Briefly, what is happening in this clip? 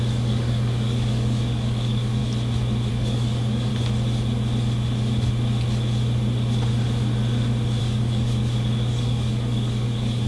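A steady low hum with a fainter high whine above it, unchanging: background room or equipment noise.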